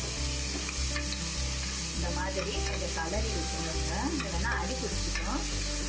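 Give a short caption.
Chopped tomatoes and onions sizzling in oil in an aluminium pressure cooker while being stirred with a metal ladle, as the tomatoes are sautéed until soft. The sizzle is steady.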